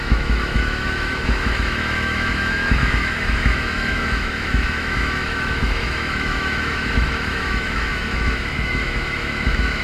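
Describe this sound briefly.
Yamaha Grizzly ATV engine running steadily at trail speed, heard from on board. Its pitch rises and eases a little as the throttle changes, over low irregular knocks from the machine jolting on the rutted snow.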